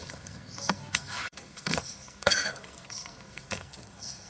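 Scattered light knocks and clatter as chunks of cut tire track eel are handled in a plastic colander.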